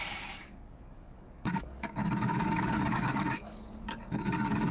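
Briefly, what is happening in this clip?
A few sharp metal clicks as steel parts are handled.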